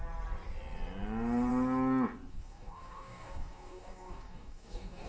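Cattle mooing as they are turned out to pasture: one long call rising in pitch and cutting off sharply, then two fainter calls.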